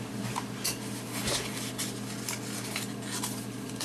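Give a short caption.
Paper being handled.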